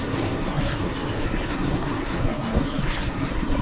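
Fingers pressing and rubbing raw pizza dough along the edge of a round metal baking pan, sealing the top layer of dough to the bottom one: soft, irregular rubbing with light scratchy touches.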